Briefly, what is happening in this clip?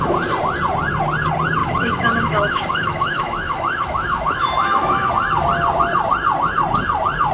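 Police car siren in a fast yelp.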